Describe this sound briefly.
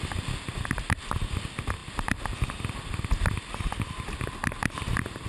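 A windsurf board planing fast over choppy water: a constant rush of water and wind, broken by rapid, irregular slaps and knocks as the hull strikes the chop.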